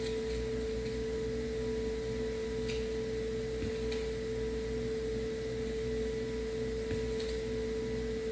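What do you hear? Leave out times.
Steady mechanical hum, like an appliance or fan running, holding one strong steady tone over a low rumble.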